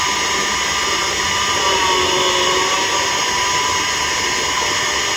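Steady whirring noise of a small motor, with a faint hum that wavers slowly in pitch, under constant tape hiss.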